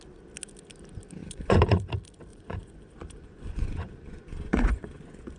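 A male Eurasian bullfinch pecking and shifting about on seeds inside a plastic-bottle feeder: scattered clicks and taps of beak and feet on the seeds and plastic, with two louder knocks about one and a half and four and a half seconds in.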